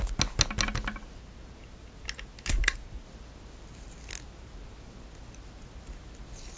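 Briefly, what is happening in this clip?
Hand-held embossing label maker clicking.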